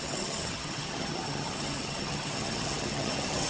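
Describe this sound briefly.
Steady outdoor background noise with a low rumble and a steady high thin whine, broken by a few sharp clicks and some brief faint chirps.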